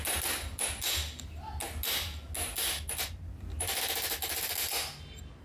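A quick series of sharp metal knocks and taps from tools at work on an old electric chainsaw's motor housing, then an even hissing noise lasting about a second.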